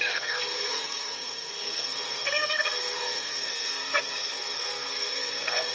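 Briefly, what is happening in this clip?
Mini-mill spindle running with a number 21 twist drill cutting into an aluminium block: a steady high-pitched motor whine.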